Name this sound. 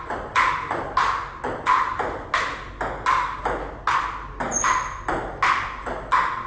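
table tennis ball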